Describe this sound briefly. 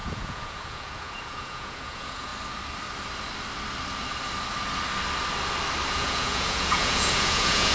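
An electric passenger train running past and pulling away, its rumble and hiss slowly fading.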